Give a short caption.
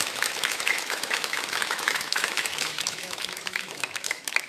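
A small group applauding by hand.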